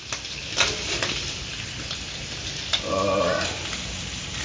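Bacon frying on a barbecue: a steady sizzle with sharp crackles and pops of spitting fat.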